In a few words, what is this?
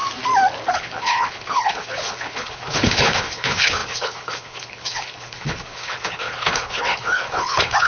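puppy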